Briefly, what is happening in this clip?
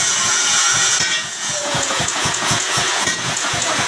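A 50 kg pneumatic power hammer running.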